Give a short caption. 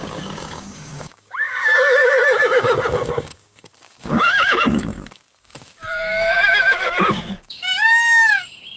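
A string of different farm-animal calls edited back to back, each clip cutting abruptly to the next.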